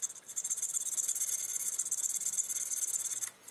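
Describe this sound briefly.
Woodturning on a snakewood bowl spinning on a lathe.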